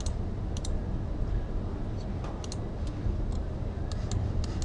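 Computer mouse button clicks: a series of sharp clicks, several in quick pairs, over a steady low hum.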